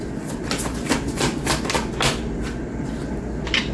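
A deck of tarot cards being shuffled by hand: a string of quick, irregular card flicks and snaps, the sharpest a little after two seconds, then a quieter stretch with one last flick near the end.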